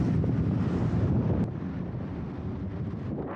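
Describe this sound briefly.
Wind noise on a bicycle-mounted action camera's microphone while riding.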